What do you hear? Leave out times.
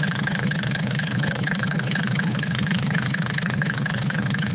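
Mercedes-Benz diesel engine idling steadily.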